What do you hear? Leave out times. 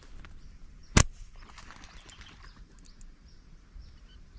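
Outdoor rural ambience.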